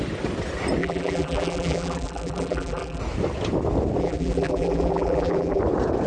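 Toyota Hilux Mk3 pickup's engine running low as it crawls down a rocky slope, mixed with wind buffeting the microphone; it grows louder in the second half.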